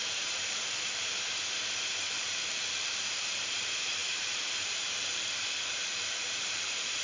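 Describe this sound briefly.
ESAB Hybrio hybrid laser-arc welding head running a girth weld on a steel pipe: the welding arc gives a steady, even hiss with no breaks.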